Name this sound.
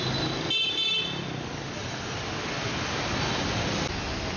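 street traffic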